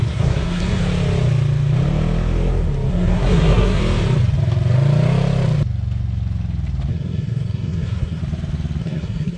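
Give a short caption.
Polaris RZR 1000 side-by-side's engine running steadily.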